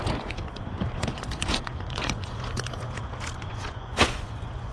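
Plastic zip-top bag crinkling and rustling in the hands as chunks of Jell-O chicken bait are dug out of it, with a sharper click about four seconds in.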